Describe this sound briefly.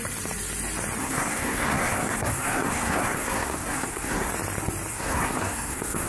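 Mustard seeds, dried red chillies and curry leaves sizzling in hot oil in a frying pan for a tempering.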